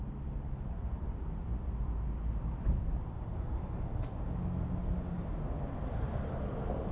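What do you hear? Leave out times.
Road traffic noise on a city street.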